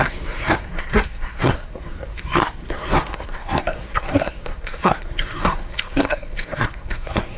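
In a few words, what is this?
ice eating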